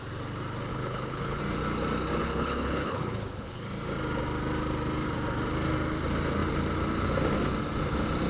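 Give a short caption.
Motorcycle engine pulling away and picking up speed.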